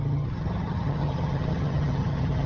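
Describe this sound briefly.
Semi truck's diesel engine running in the cab.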